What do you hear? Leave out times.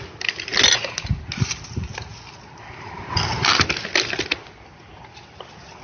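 Hands rummaging through dry leaves, twigs and plastic litter on the ground: irregular rustling and crackling in bursts, with a few sharp snaps.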